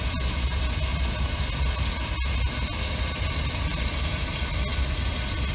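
Steady sizzling hiss from food cooking under the domed lid of a portable gas table grill, with a low rumble underneath.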